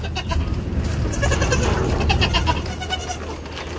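Young goat kid bleating faintly, a quavering call.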